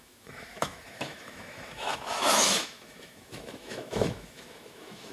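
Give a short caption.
A sealed cardboard shipping case being cut open and unpacked: a cutter slitting the packing tape, the cardboard scraping and rustling, with scattered knocks as boxes are handled.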